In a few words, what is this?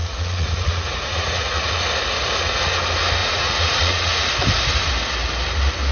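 firework fountain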